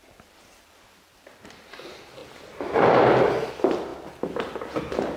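Footsteps on a wooden floor and a padded piano bench being handled as a man sits down at a grand piano. A brief, louder scrape or thump comes about two and a half seconds in, then a few light knocks.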